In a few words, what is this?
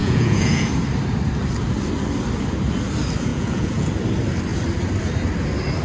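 car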